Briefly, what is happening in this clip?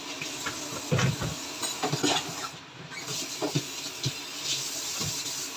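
Kitchen tap running into a stainless-steel sink while dishes are rinsed, with several knocks and clatters of dishes being handled.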